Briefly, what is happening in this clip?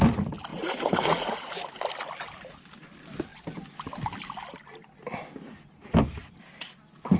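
A hooked largemouth bass being fought and brought alongside a small boat: water splashing and sloshing.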